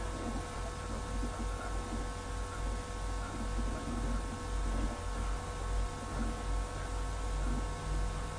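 Steady electrical hum and buzz, several fixed tones over a low rumble that wavers in level: mains hum picked up by the recording setup.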